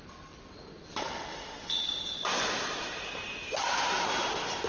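Badminton rackets striking a shuttlecock in a doubles rally: sharp hits about every second and a quarter, each echoing off the metal walls of a large hall, with a brief high ringing tone about two seconds in.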